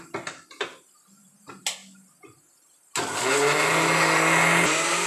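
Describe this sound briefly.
Electric mixer grinder: a few clatters and clicks as its steel jar is closed and set on the base.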